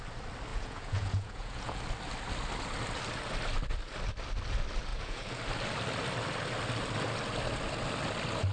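Small forest brook trickling over grass and stones, growing louder after a couple of seconds, with two brief low thuds.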